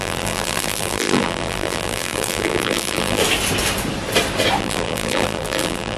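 A cat tussling with a feather wand toy at the foot of a sisal scratching post: scattered soft knocks, scuffs and rustles, with one sharp knock about a second in.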